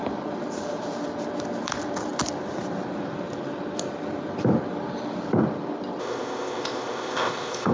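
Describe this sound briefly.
Five short clicks and knocks as a ceramic plate, wooden skewers and utensils are handled on a wooden cutting board.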